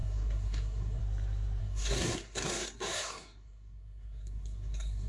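Impact wrench hammering in three short, loud bursts about two seconds in, loosening the saddle-tank mounting bolts on a track tractor. A steady low hum runs underneath.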